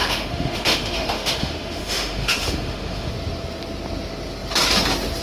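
Hard plastic fire alarm parts, smoke detector bases and heads, clattering and knocking in a cardboard box as they are rummaged through, with a louder knock about four and a half seconds in. A steady hum runs underneath.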